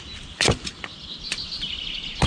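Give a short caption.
Wood being chopped with a hatchet.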